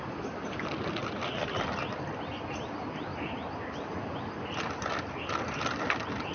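A freshly caught paral (small barb) fish flopping on dry leaves and earth, with scattered rustling slaps and a cluster of sharper ones about four and a half to six seconds in. A steady high-pitched whine and many short rising chirps run underneath.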